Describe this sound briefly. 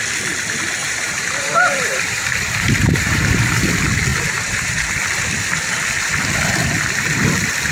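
A pond fountain spraying water, a steady splashing hiss.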